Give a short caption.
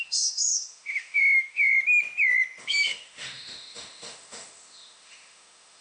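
Songbirds singing in short phrases of quick, high chirps and trills, with pauses between phrases.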